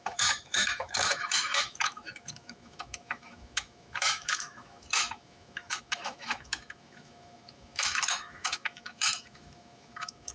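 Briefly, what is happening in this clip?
Small plastic parts of a Stephen the Rocket toy train clicking and clattering as it is taken apart by hand, in scattered bursts of sharp clicks.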